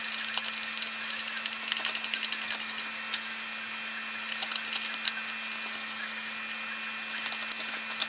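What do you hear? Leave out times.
Small plastic spoon stirring and scraping a crumbly candy-kit paste in a thin plastic tray: irregular clicks, crackles and scrapes.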